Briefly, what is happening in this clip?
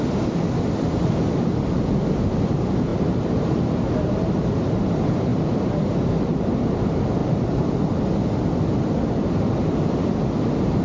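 Steady rushing of a waterfall, mixed with wind on the microphone, at an even level throughout.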